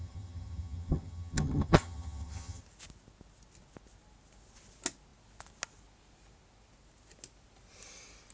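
A few dull knocks about one and a half seconds in, then scattered single sharp clicks and taps, with a brief hiss a little after the middle.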